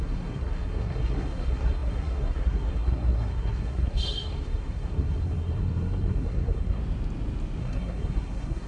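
Steady low rumble of background traffic noise, with one brief high-pitched chirp about halfway through.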